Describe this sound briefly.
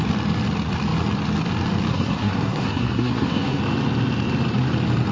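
Multi-engine modified pulling tractor with supercharged engines going to full throttle on a pull.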